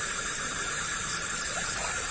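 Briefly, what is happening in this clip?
Steady chorus of night insects such as crickets, an unbroken high hiss with no splashes.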